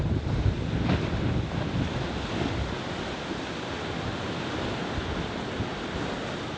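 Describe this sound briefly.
Storm waves breaking against a sea wall and surging along it.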